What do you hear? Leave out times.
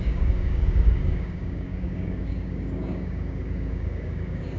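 Turkey gobbles and calls over a steady low background.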